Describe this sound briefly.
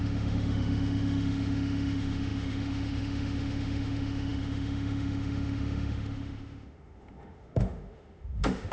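1996 Subaru Sambar truck's 658 cc EN07 'Clover 4' four-cylinder engine idling steadily.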